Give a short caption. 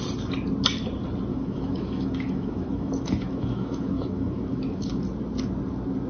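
Close-miked eating of a seafood boil with shrimp: wet chewing and lip smacking, with sharp clicks and a few louder snaps or crunches scattered through.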